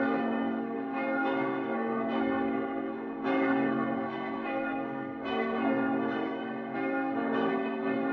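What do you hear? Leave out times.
Several church bells ringing together in a peal, their strikes overlapping over a lingering low hum.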